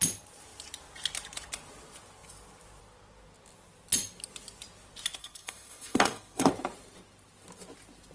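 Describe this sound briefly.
Scattered light clicks and small clatter of hand tools and a small drill motor being handled while a wire is soldered onto the motor's terminal.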